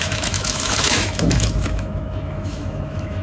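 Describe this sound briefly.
Handling noise from a metal T-mount camera-lens adapter being turned and fitted in the hands: small scattered clicks.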